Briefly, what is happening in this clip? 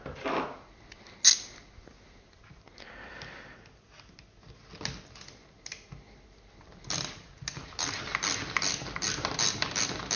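Scattered clunks and knocks as the Wabco air suspension compressor is handled and set back into its mounting frame.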